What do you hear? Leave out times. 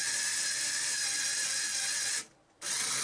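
Lego Technic linear actuators and their gearing whirring steadily as they pull a string-and-pulley block along.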